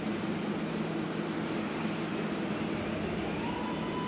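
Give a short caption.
R142A subway train pulling out of the station.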